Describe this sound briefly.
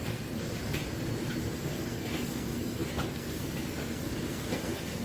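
Commercial wok range running with a steady low rumble of burner flame and extraction hood, with a metal ladle clinking against the wok a few times.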